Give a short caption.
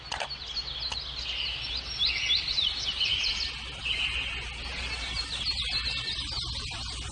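Songbirds chirping and singing, many short rising notes and warbles overlapping, over a soft background hiss.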